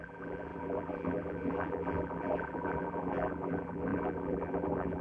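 Pennsylvania Railroad K4s Pacific steam locomotive running past with its train, a steady, dense mix of engine and wheel noise on the rails.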